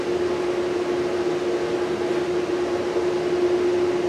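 Belt-driven table saw running with a steady hum.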